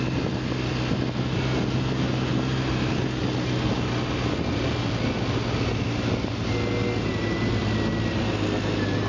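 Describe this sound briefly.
Off-road vehicle's engine running steadily while riding along a gravel trail.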